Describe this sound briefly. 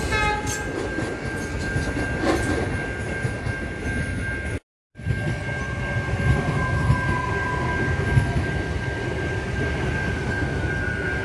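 Hopper wagons of a freight train rolling past with heavy wheel rumble and clatter.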